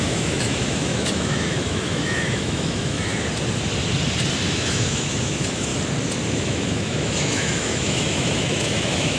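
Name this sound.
surf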